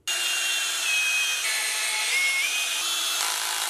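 Cordless drill running under load, driving screws into laminated MDF. Its motor whine dips and recovers in pitch a few times as the load changes.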